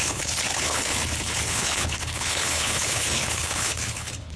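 Clear plastic wrapping crinkling and rustling as it is pulled off a statue base by hand, dying away shortly before the end.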